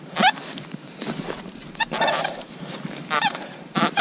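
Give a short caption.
Metal detector signalling a buried metal target: short rising chirps as the coil passes over it.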